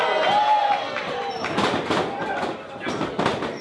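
Voices calling out in a hall over a wrestling match, with a few sharp slaps and thuds of wrestlers' bodies and strikes in the ring: two close together around the middle and another later on.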